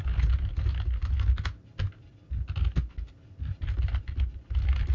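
Typing on a computer keyboard in several quick bursts separated by short pauses.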